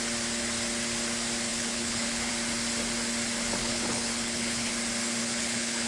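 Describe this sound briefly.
Paint spray booth's ventilation fans running: a steady airy hiss over a constant low hum with several tones.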